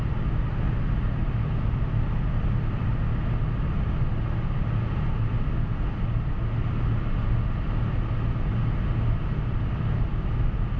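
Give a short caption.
Wartburg 1.3's VW-built 1.3-litre four-cylinder engine droning steadily at motorway cruising speed, heard inside the cabin together with road and wind noise.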